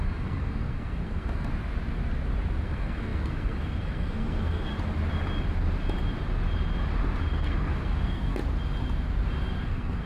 東英公園網球場, East Dist., Taichung City - Next to the tennis court
Next to the tennis court, Traffic sound, Binaural recordings, Sony PCM D100+ Soundman OKM II
Taichung City, Taiwan, 1 November 2017